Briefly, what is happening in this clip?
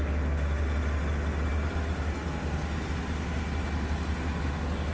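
Heavy vehicle engine idling steadily, a deep unbroken low hum.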